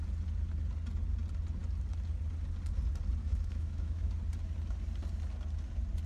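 Car driving on a wet road, heard from inside the cabin: a steady low engine and road rumble, with scattered light taps of rain on the windscreen.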